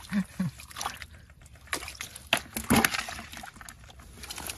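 Sloshing and splashing in shallow ditch water, with scattered small splashes and one louder splash about three seconds in.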